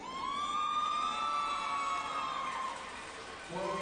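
A single siren-like wailing tone. It swoops up quickly, holds with a slight rise and fall, and dies away after about three seconds.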